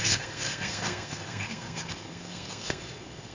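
Felt-tip marker rubbing on paper as a circle is coloured in, with quick faint scribbling strokes in the first half-second, then only faint scattered scratches.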